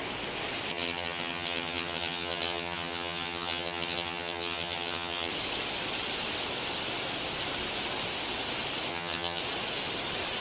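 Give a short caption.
Floodwater rushing across and over the edge of a flooded road: a steady, continuous rush of moving water.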